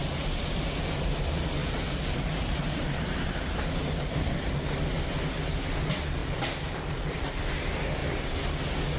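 Violent windstorm driving heavy rain: a loud, steady rushing of wind and rain with a deep rumble underneath.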